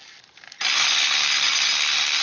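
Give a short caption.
A few faint clicks.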